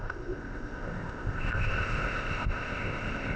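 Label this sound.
underwater noise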